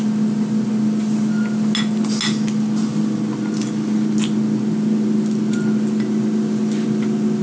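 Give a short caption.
A steady low hum.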